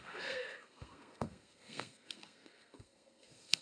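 Soft rustling, then a few light taps and scuffs as a person gets down onto hands and knees on a dance floor. A single sharp click near the end is the loudest sound.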